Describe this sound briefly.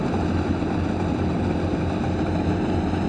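Kubota DC-105X combine harvester's diesel engine running steadily under load as the machine cuts and threshes standing rice, a loud, even drone that holds without change.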